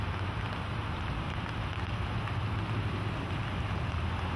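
Muddy flash-flood water rushing steadily down a wide sandy river channel: a continuous rushing noise with a steady low rumble underneath.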